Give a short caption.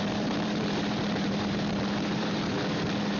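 Gyrocopter engine and propeller droning steadily and loud in flight, over a dense rushing of air noise.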